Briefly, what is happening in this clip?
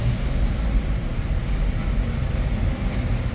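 Steady low road rumble heard inside a moving car's cabin, from its tyres and engine on a highway.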